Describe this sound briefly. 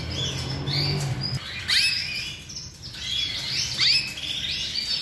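Domestic canaries singing: a continuous stream of fast rolling trills and warbles, broken by a few brief pauses, over a low steady hum.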